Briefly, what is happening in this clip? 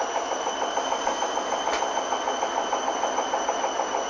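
Front-loading washing machine (Hoover DYN 8144 D) drum motor turning the wash.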